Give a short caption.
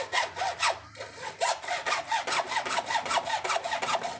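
Hand hacksaw cutting through a large electrolytic capacitor's metal can, with short rasping back-and-forth strokes.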